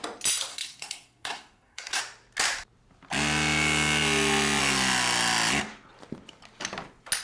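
A cordless power tool's motor runs steadily for about two and a half seconds around the middle, then winds down as it is released. Before and after it there are scattered clicks and knocks of the tool being handled and fitted onto the copper line.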